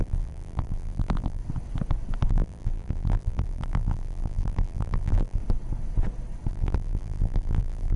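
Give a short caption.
A stylus writing on a tablet.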